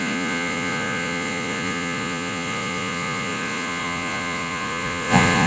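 Steady background machine hum made of several fixed tones, with a brief rustle near the end and a single sharp knock just before it ends.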